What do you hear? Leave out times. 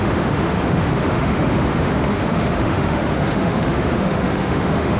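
Steady rush of water flowing through a needle dam.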